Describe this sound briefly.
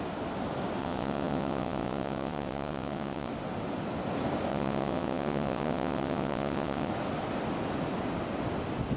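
Ocean surf washing steadily onto the beach, swelling and easing in gentle waves, with wind on the microphone.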